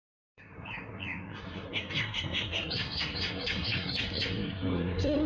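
Budgerigar chirping: a run of short, high, falling chirps that quickens to about four a second, with a lower, louder call near the end.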